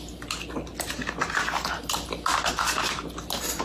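A person eating pudding as fast as possible: faint, irregular wet mouth and swallowing sounds with small clicks, thickest in the middle and stopping just before the end.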